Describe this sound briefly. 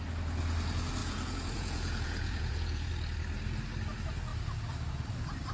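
Motor traffic driving past on the road.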